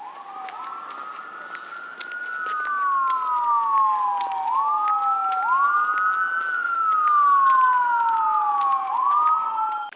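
Emergency vehicle siren wailing, two overlapping tones each rising quickly and falling slowly in a cycle of a few seconds, growing louder, then cutting off abruptly about nine and a half seconds in, leaving a steady hiss.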